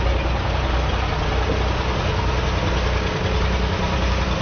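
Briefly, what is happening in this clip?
Sawmill machinery's engine running steadily, a loud, even low drone.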